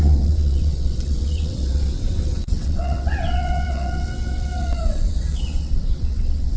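A rooster crowing once: a single drawn-out call of about two seconds midway through, over a steady low rumble.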